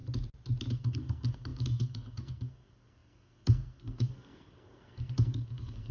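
Typing on a computer keyboard: rapid runs of keystrokes, broken by a short pause about two and a half seconds in with a couple of single sharper key hits, then another run of typing.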